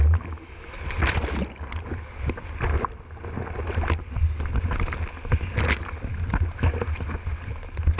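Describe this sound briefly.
Whitewater rapids rushing around an inflatable kayak's bow, with frequent heavy splashes and low thumps as waves break over it.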